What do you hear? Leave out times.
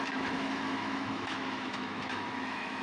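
JCB 416S wheel loader's diesel engine running and working under changing load as it pushes grass silage with a grass rake, its pitch rising and falling, with scattered sharp clicks and knocks.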